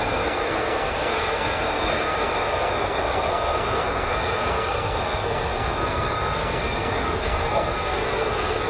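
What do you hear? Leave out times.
Military jet engines running steadily at idle on the airfield: an even rush of noise under a constant high-pitched turbine whine made of several held tones.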